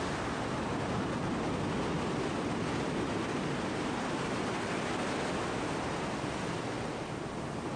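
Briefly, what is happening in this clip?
Ocean surf washing up a sandy beach and around pier pilings.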